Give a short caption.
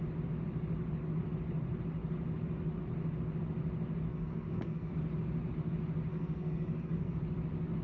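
Steady cabin drone of an Airbus A318 on the ground: a constant low hum with a steady tone above it over an even rumble.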